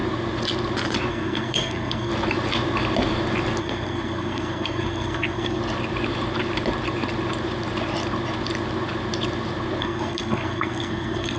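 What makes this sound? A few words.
eating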